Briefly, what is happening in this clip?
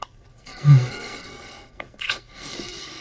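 Close-miked kissing: a man's wet lip smacks and breathing.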